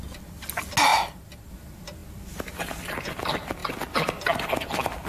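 A single sharp knock, then faint, quick tapping that grows gradually louder.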